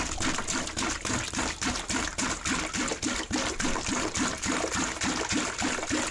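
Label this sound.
pouring water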